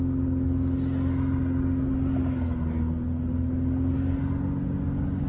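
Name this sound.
car engine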